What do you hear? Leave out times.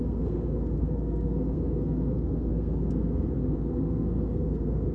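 Steady low cabin rumble inside an Airbus A320neo, from its CFM LEAP-1A engines and the airflow past the fuselage, holding an even level throughout.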